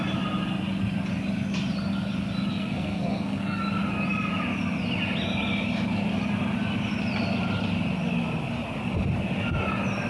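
Forest ambience: small birds chirping and calling repeatedly over a steady low hum. The hum stops about eight and a half seconds in, and a few soft knocks follow.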